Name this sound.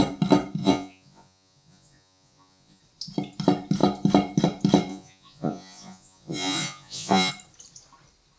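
water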